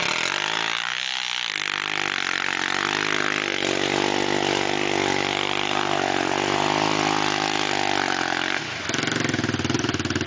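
Single-cylinder four-stroke quad (ATV) engine held at high revs under load as it ploughs through deep water, with the hiss of water spraying. The revs waver early on, hold steady, then dip briefly about eight and a half seconds in before picking up again.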